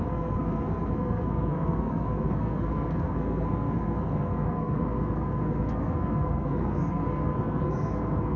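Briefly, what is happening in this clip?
Steady cabin noise of a Frontier Airbus A320-family jet in flight: engine drone and rushing air, with a steady high hum running through it.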